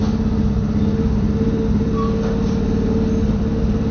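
A steady low machine hum, like a motor running, holding two even tones with a fast flutter underneath and no change in pitch.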